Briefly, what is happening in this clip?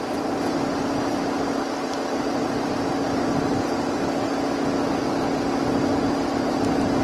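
Cessna Citation Latitude business jet on final approach, its twin turbofan engines giving a steady rushing noise with a low steady hum, growing slightly louder as it nears the runway.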